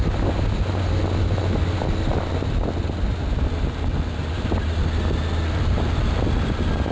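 Inline-four 600-class sport motorcycle riding at a steady speed: wind buffeting the on-board microphone over the engine's steady low drone.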